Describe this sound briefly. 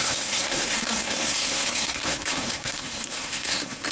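Plastic moisture-barrier sheet crackling and rustling as it is peeled by hand off the inner metal of a Mercedes-Benz W116 door, in uneven spurts of irregular crackles.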